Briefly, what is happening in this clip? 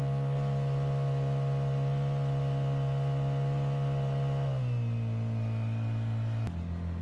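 Honda GX50 single-cylinder four-stroke air-cooled outboard running steadily under way.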